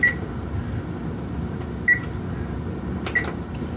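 Oven control keypad beeping as its buttons are pressed to set the oven to preheat to 350 degrees: three short high beeps, each with a small click, spread unevenly across a few seconds.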